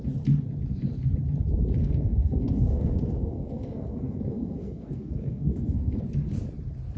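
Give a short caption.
Large dogs play-fighting.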